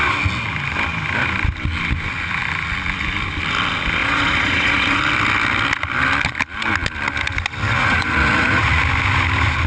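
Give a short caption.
Motocross dirt bike engine revving hard and easing off again and again as the rider races, pitch climbing and falling, with wind rushing over the helmet-camera microphone.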